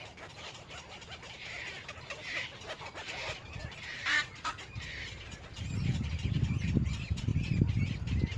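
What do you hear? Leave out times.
Birds squawking with short, harsh calls scattered irregularly, a few of them louder and sharper.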